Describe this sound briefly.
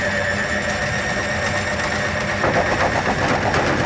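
Washing machine running with its concrete counterweight blocks removed: a steady motor whine.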